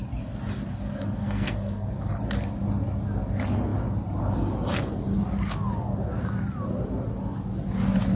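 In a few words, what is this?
aircraft engine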